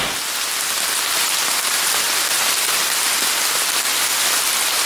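Rain falling steadily, a soft even hiss with faint scattered drop ticks.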